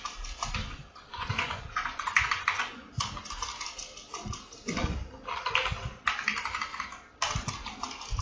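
Computer keyboard typing in short bursts of rapid keystrokes with brief pauses between them, as a word is deleted and retyped on one line after another.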